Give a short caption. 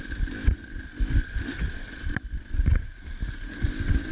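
KTM 300 two-stroke enduro motorcycle engine revving up and down while being ridden over a rough dirt trail, with the bike clattering over bumps and wind buffeting the microphone.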